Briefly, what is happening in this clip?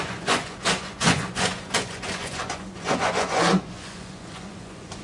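A knife sawing through the crusty crust of a freshly baked multigrain loaf.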